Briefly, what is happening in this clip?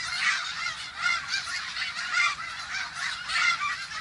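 A large flock of snow geese honking continuously in a dense, overlapping chatter.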